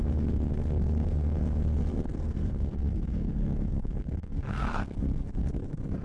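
Motorcycle engine running steadily at freeway cruising speed, heard from the rider's helmet with a constant rush of air noise. About four seconds in there is a brief hiss lasting about half a second.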